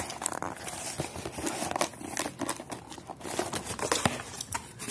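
Cardboard box and packaging being handled while a laptop charger is taken out: irregular crinkling, rustling and sharp clicks and scrapes.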